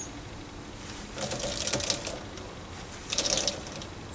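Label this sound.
cordless screwdriver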